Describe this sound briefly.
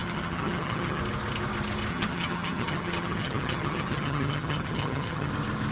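Renault farm tractor's diesel engine running, heard from inside the cab while the front loader is worked.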